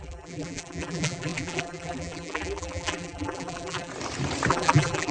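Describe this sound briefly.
Outdoor crowd noise: many voices at once.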